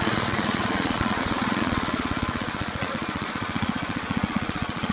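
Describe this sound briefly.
Portable bandsaw mill's small gasoline engine running steadily as the band blade saws through teak.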